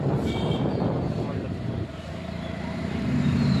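Street traffic and a two-wheeler's engine running as it rides along, a continuous rumble with a low engine hum that grows louder over the last second or two.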